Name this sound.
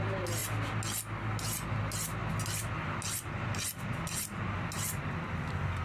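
sheep shears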